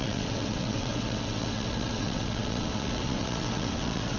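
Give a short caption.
Single-engine propeller airplane's engine and propeller droning steadily, heard from inside the cockpit with a constant rush of air noise.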